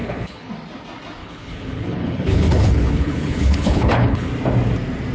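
JCB telehandler's diesel engine running, getting much louder about halfway through as the machine works its bucket to tip a load of farmyard dung into a trailer.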